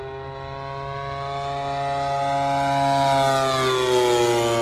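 Single-cylinder two-stroke 52cc Turnigy gas engine and propeller of a giant-scale RC Piper Super Cub flying past. The drone grows louder to a peak about four seconds in, and its pitch drops as the plane goes by.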